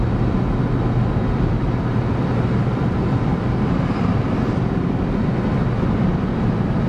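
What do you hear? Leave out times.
Steady road noise and engine hum inside a moving car's cabin, a low, even rumble that does not change.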